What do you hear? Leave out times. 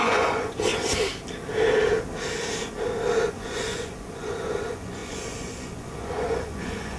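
A man breathing hard in uneven bursts of breath.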